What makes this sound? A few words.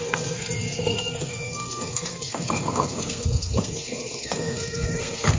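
washing machine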